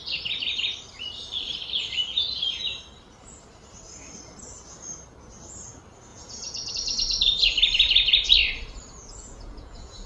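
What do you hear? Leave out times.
A bird singing.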